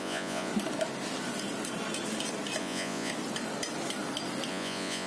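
Eggs being beaten with a spoon in a steel tumbler: a fast, regular clicking of metal on metal, about three clicks a second, over a steady hiss.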